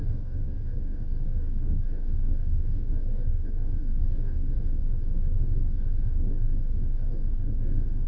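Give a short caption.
Nuclear reactor ambience.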